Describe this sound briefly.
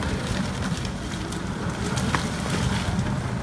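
HDT Hunter WOLF unmanned ground vehicle running as it drives up a steep brushy slope, a low steady rumble with crackling from the ground and brush.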